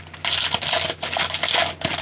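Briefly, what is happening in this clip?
The foil wrapper of a hockey card pack crinkling and tearing as it is ripped open by hand.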